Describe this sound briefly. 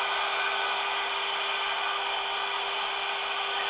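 DJI Air 2S quadcopter hovering close by, its propellers making a steady hum of several tones; it has not yet caught its GPS satellites.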